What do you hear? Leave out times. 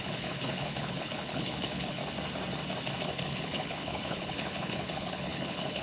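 1920s Weeden Type 14 toy steam engine running steadily, with a fast, even mechanical rattle from its small cylinder and flywheel.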